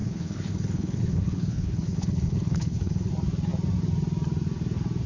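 A small engine running steadily at idle, a low even drone with rapid pulsing. A few faint sharp clicks come through it, around one and a half to two and a half seconds in and again near the end.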